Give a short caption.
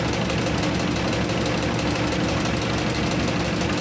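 Sewing machine stitching leather in two long, steady runs.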